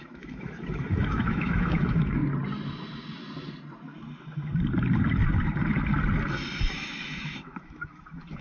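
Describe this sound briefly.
Scuba breathing heard underwater: a short hiss of inhalation through the regulator's demand valve.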